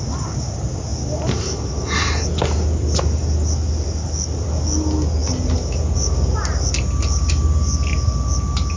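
Insects trilling steadily in a high-pitched chorus, with one sharp click about two and a half seconds in.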